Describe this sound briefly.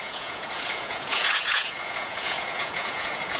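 HRP-4 humanoid robot's joint motors and gears whirring and clicking in short bursts as it raises its arms into a load-carrying pose, over a steady high whine.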